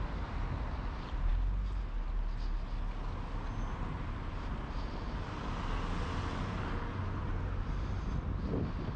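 Road vehicle moving through town traffic: steady engine and road noise, with a low rumble that grows stronger about one and a half seconds in.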